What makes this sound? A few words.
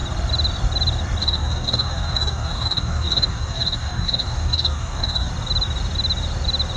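cricket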